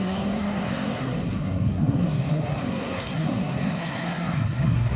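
Lifted 4x4 mud truck's engine revving as it drives through the mud bog. The pitch climbs, then rises and falls several times before dropping back near the end.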